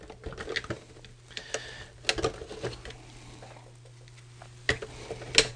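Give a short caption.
Scattered hard-plastic clicks and taps as a tail fin is worked and pressed onto a plastic toy Batmobile's body, a few sharper knocks among them, over a low steady hum.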